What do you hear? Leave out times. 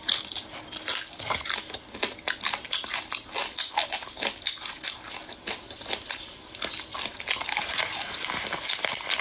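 Close-miked eating of marinated chicken feet with Sichuan peppercorns: a dense run of biting, crunching and wet chewing clicks, with a plastic bag of sauce crinkling as it is handled.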